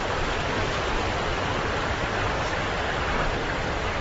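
Shallow glacial stream running steadily over slate rocks and a small cascade, an even rushing wash of water, with a couple of faint knocks in the first second or so.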